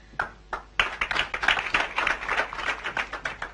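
Audience applauding in a hall: a few scattered claps, then full applause from about a second in that dies away just before the end.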